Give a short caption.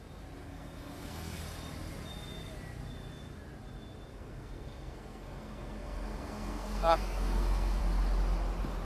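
Petrol being poured from a container into the fuel tank of a small four-stroke engine through the tank's filter screen.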